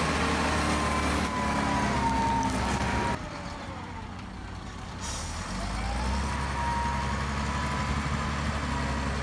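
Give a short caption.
Diesel engine of a Lonking wheel loader running and revving as it digs and lifts sand, with a whine that rises and falls in pitch with the revs.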